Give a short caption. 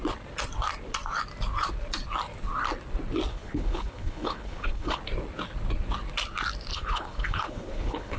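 A mouthful of black and white sesame seeds being bitten off a seed-coated ball and chewed, a dense, irregular run of small sharp crunches and crackles.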